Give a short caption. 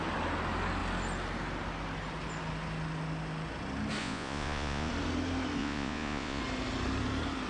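Town-street traffic with Alexander Dennis Enviro 200 single-deck diesel buses and a van driving past.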